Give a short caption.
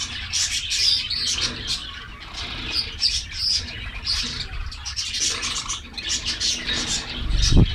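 A caged flock of white Java sparrows chirping without a break, many short, high calls overlapping one another.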